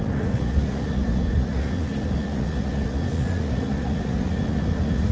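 Steady low drone of a small aircraft's engine overhead, a constant hum over a rumble that does not change.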